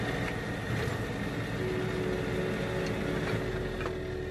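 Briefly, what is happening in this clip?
Tractor engine running steadily.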